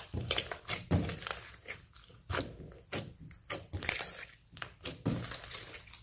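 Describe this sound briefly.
Slime being squished, stretched and mixed by hand.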